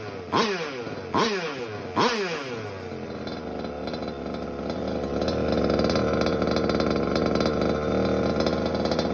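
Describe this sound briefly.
Water-cooled Zenoah two-stroke engine on a GoPed Sport scooter being blipped over and over.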